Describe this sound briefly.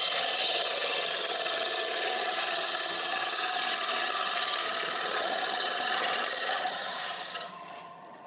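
Hurricane carbide finishing cutter shaving the outside of a bowl blank spinning on a Robust American Beauty wood lathe, a light final finishing pass: a steady hiss of cutting.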